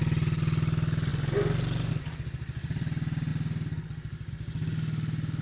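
Mowgli Simple 7+ children's quad bike's 125 cc four-stroke petrol engine running steadily at low throttle as the quad drives off. It drops noticeably quieter about one and a half seconds in as the quad pulls away.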